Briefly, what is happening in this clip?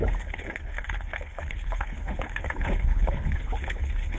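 Underwater sound through a submerged camera.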